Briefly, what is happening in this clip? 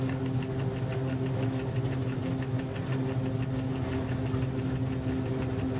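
Cab noise of an FS E.636 electric locomotive under way: a steady, unchanging hum from the locomotive's electrical machinery over the running noise of the wheels on the rails.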